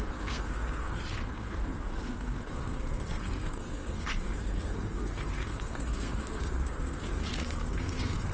with crickets, car traffic and train